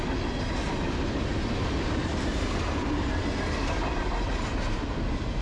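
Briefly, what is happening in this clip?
Freight cars of a CSX mixed manifest train rolling past close by at about 41 mph. A steady loud rumble of steel wheels on rail carries a clickety-clack over the rail joints and some high wheel squeal.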